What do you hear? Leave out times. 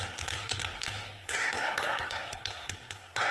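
Body percussion by four players: fast interlocking hand claps and slaps on chest and thighs in a tight rhythm.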